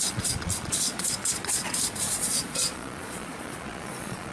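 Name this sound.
glass dish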